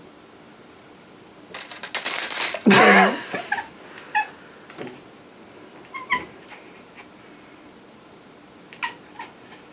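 A house cat hisses and gives a short growling yowl about two seconds in, agitated by a tape measure blade held toward it. A few faint clicks and small cat sounds follow.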